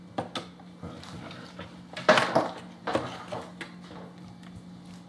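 Removable grill plates of a George Foreman grill clicking and clattering as they are handled and fitted into the grill: a couple of sharp clicks under a second in, then louder rattling knocks in the middle, and a few lighter knocks after.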